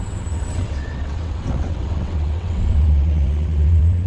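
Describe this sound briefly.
Heil Python automated side-loader garbage truck: the diesel engine runs steadily while the hydraulic arm dumps a cart, with a few knocks and clatters.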